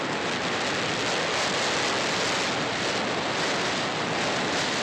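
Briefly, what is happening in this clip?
Loud, steady wind rushing over the microphone of a vehicle moving along a road, drowning out any engine sound.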